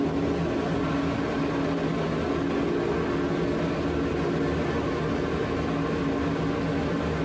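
A My Collector bag-type dust collector running: its motor and fan give a steady hum with several held low tones under an even rush of air.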